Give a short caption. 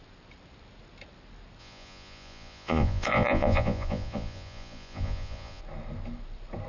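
A coho salmon being landed beside a plastic Hobie kayak: scattered sharp knocks against the hull and splashing.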